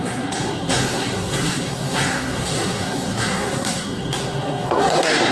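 Chalkboard being wiped with an eraser: a scrubbing, rubbing noise with repeated knocks against the board, a louder knock about four and a half seconds in.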